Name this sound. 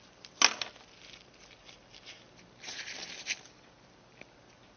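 electric motor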